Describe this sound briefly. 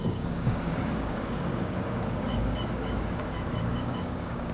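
A vehicle engine running steadily.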